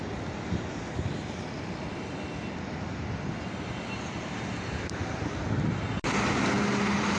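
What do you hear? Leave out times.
Steady city traffic noise, a continuous rush of vehicles.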